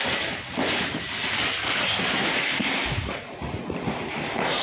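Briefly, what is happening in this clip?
Parcel packaging being torn open and handled: plastic wrap and packing tape rustling and ripping, with the cardboard box knocking and scraping on a tiled floor now and then.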